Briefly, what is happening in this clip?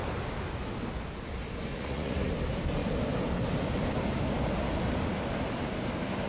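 Sea surf breaking and washing up a sand-and-pebble beach.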